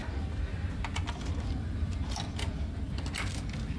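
A few light clicks and taps as a key card is worked in a hotel-style card-slot door lock and its lever handle, over a steady low hum.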